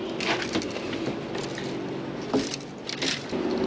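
Scattered knocks and light clatter, a handful over a few seconds with one louder knock past the middle, as a bundle of rigged fishing rods and reels is handled and carried, over a steady faint hum.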